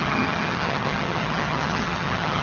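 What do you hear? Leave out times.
Steady hum of distant city road traffic.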